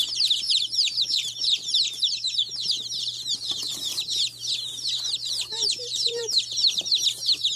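A boxful of some twenty newly hatched baby chicks peeping without pause: many high, quickly falling chirps overlapping into a constant chorus.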